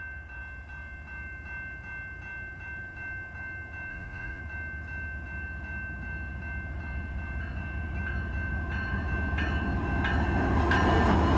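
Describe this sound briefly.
Railroad crossing warning bell ringing steadily and rapidly.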